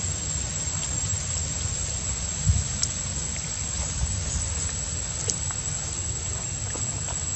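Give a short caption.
Outdoor ambience: a steady high-pitched insect trill over a low rumble.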